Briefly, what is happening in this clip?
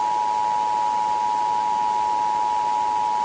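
A steady hiss.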